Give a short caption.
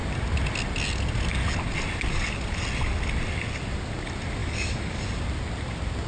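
Wind buffeting the camera microphone as a steady low rumble, with water lapping.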